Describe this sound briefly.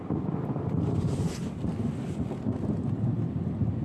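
Rolling thunder after a nearby lightning flash.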